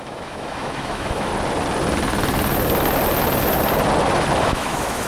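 Helicopter in flight, rotor and engine noise mixed with a rush of wind, swelling up over the first three seconds and then holding steady.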